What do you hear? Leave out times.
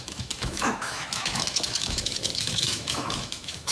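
Quick, light clicking of a pug's claws on a hard laminate floor, mixed with soft footsteps.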